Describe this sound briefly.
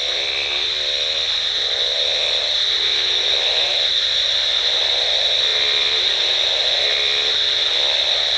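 A dense chorus of tropical rainforest frogs calling at night. Many short, low croaking calls overlap and repeat over a steady high-pitched trilling drone, and the whole chorus grows gradually louder.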